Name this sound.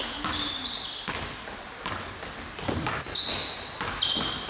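basketball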